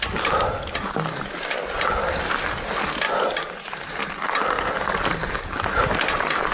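Enduro mountain bike riding down a rocky gravel singletrack: tyres rolling over loose stones, with scattered clicks and rattles and one sharp knock a little over a second in.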